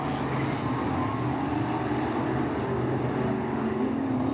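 Several BriSCA F1 stock cars' V8 engines running hard in a race, loud and steady, their pitches rising and falling as the cars circulate the oval.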